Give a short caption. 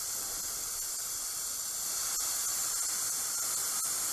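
Compressed nitrogen hissing out through a manifold gauge set's service hose as the pressure-test charge is vented from an air conditioner.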